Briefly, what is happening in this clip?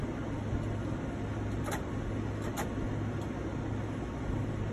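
A steady low machine hum.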